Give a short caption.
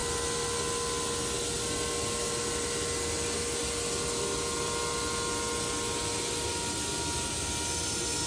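Power cutting tool running steadily while cutting out a moulded helmet shell: a loud rushing hiss with a steady whine on top.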